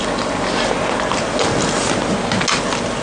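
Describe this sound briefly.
Close-miked mouth sounds of a person chewing soft fried dough bread (odading), with scattered short clicks and smacks.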